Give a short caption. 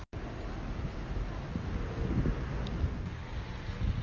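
City road traffic.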